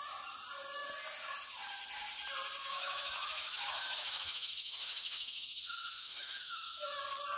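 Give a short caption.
Rabbit hounds baying faintly while running a rabbit, in broken calls through the whole stretch, over a steady high drone of insects.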